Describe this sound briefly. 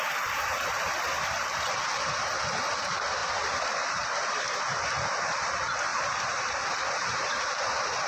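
Ocean surf breaking on a rocky shore and washing over the rock shelf: a steady, even rush of water.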